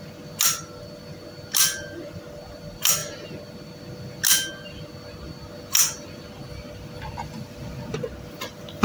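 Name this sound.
camera shutter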